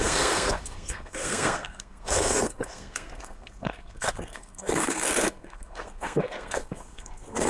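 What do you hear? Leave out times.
Close-up eating sounds: noodles in spicy broth slurped up in several drawn-out slurps, with wet chewing and mouth clicks between them.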